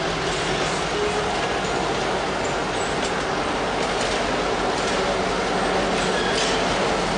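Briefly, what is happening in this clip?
Chicago and North Western bi-level passenger coaches rolling past close by, a steady heavy rumble of wheels on rail with occasional sharp clacks.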